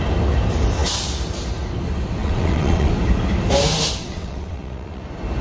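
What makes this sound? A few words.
train horn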